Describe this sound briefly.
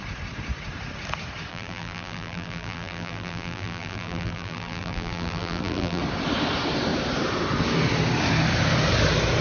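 Road traffic at an intersection, cars and trucks passing.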